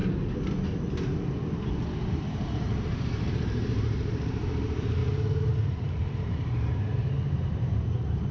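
A tram in motion: a steady low rumble with a couple of light clicks near the start.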